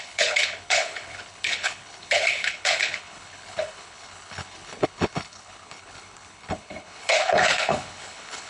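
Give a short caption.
A metal kitchen utensil clinking and scraping against a mixing bowl as the egg and potato mixture is scraped out into a frying pan. The sound comes as a run of short knocks and scrapes.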